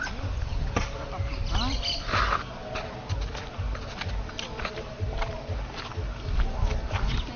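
Footsteps on a dry dirt path, with wind rumbling on the microphone and a few faint parakeet chirps in the first couple of seconds.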